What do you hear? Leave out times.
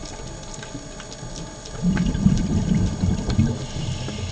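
Scuba regulator breathing underwater: a soft hiss on each inhale.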